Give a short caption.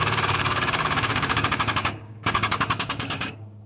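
Powered hydraulic pump rattling in a rapid, even pulse as it pressurizes a Ford 6.0L diesel high-pressure oil rail whose nipple cups are leaking.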